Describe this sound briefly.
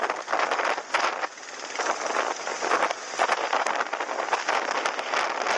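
Wind buffeting a helmet-mounted camera microphone on a moving motorcycle: a loud, rough rushing hiss full of crackling.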